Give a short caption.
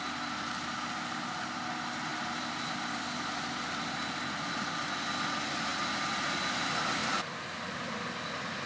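Claas Jaguar 970 forage harvester chopping maize, with the engines of the Valtra tractor towing it and the John Deere tractor carting alongside.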